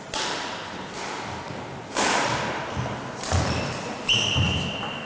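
Badminton rally: a shuttlecock struck by rackets several times, about a second apart, each sharp hit ringing in the hall, with dull footfalls on the wooden court. A thin high squeal starts near the end and holds for about a second.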